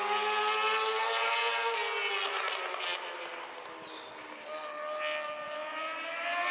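Racing motorcycle engine at high revs, heard across the circuit. Around the middle it fades and drops in pitch, then comes back louder, its pitch climbing steadily as the bike accelerates.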